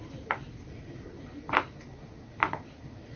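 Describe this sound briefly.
Silicone Pop It fidget toy bubbles being pressed through one at a time by a child's fingers.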